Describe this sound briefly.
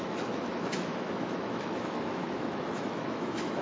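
Steady rushing room noise with a few faint ticks scattered through it.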